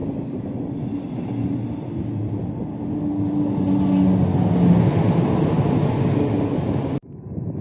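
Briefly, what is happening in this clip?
Double-deck regional train with an electric locomotive at the rear passing close by: rumbling wheels on the rails with an electric hum, loudest as the locomotive goes past.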